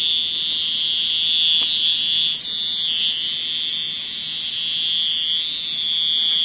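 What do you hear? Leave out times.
Cicadas shrilling.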